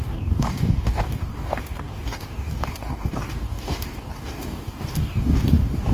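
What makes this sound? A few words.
footsteps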